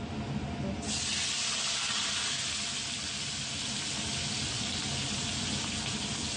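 Milk-boiled grated carrots dropped into hot ghee in a kadhai, with a sudden loud sizzle about a second in that settles into steady frying.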